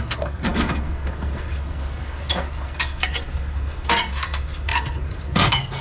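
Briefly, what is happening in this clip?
Metal hand tools clinking, tapping and scraping against the parts of a Detroit Diesel 8V92 engine as it is worked on, in irregular sharp clicks and knocks, with a steady low hum underneath.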